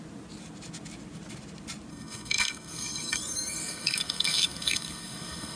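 Opened IBM hard drive powering up: a sharp click from the head actuator, then the spindle motor spinning up with a rising whine that settles into a steady high tone, while the head arm clicks several times.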